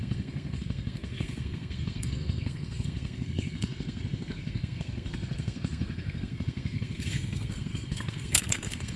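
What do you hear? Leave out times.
Steady low drone of an unseen motor.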